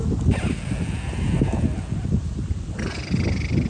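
Five-week-old schnoodle puppies grunting and growling softly as they wrestle in play, over a low rumble. A short rising whine comes right at the start.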